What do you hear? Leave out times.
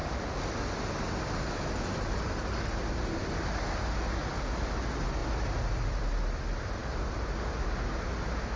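Steady rush of wind and airflow on a camera mounted under the wing of a Maule M5-180C light plane, with heavy low buffeting, as the plane comes in low over a snow runway to touch down.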